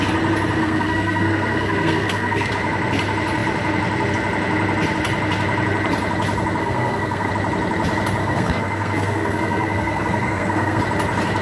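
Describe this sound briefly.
Automatic vertical tea pouch packing machine running continuously: a steady mechanical hum with a constant whine, and scattered sharp clicks throughout.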